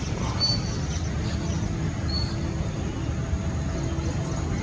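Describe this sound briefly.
A bird chirping.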